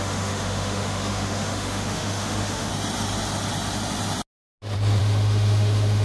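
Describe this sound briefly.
A 55 hp Kubota MU5501 diesel tractor running under load, driving a PUNNI multi-crop thresher through its power take-off, with the engine and the threshing machinery making a steady drone over a low hum.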